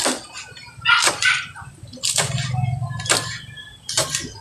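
Kitchen knife chopping green chili peppers on a wooden cutting board: about five sharp knocks, roughly one a second.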